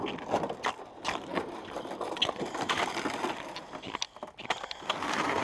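Footsteps crunching over crusty frozen snow on lake ice, an irregular run of crackles and crunches.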